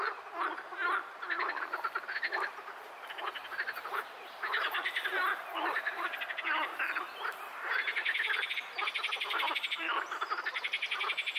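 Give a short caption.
A chorus of many European water frogs (edible frogs) calling together: overlapping rapid rattling croaks that swell and ease in waves, with no break.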